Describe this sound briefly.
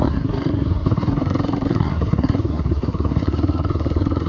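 KTM 525 XC quad's single-cylinder four-stroke engine, heard up close from the handlebars, revving up and down over and over while ridden across rough ground.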